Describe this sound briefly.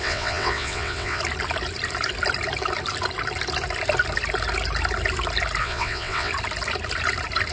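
Small, slow-moving creek trickling steadily over and between rocks.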